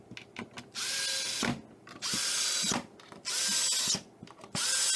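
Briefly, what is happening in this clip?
Craftsman cordless drill/driver driving wood screws into the sled to fasten the braces. After a few light clicks of screws being set down.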